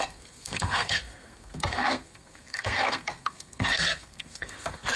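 Blackberry mash, sugar and water being stirred with a metal utensil in an aluminium pot: irregular swishing, sloshing strokes with light scrapes against the pot, roughly one a second.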